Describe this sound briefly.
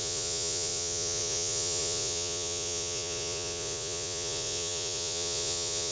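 Sandblasting cabinet derusting a steel wrench.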